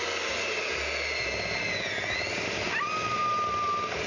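Electric hand mixer running, its beaters churning chunks of banana in a glass bowl. The motor whine sags in pitch about halfway through, then jumps to a new steady tone about three seconds in.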